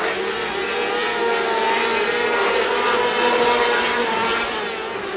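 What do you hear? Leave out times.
A pack of 600cc micro sprint cars racing, several engines running at high revs together, their pitch rising and falling as they go around the track.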